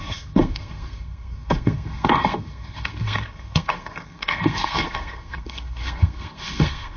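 Paperback manga volumes being lifted out of a bookshelf and set down on the shelf below: scattered knocks and thuds as books hit the shelf and each other, with brief rubbing and sliding of covers against one another.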